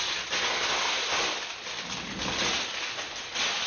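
Plastic packaging bag crinkling and rustling, loud and irregular, as it is opened to take out a tablet cover.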